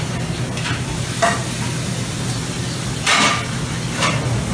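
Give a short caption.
Steady hiss and low hum of a buffet room, with a few sharp clicks and knocks of dishware being handled.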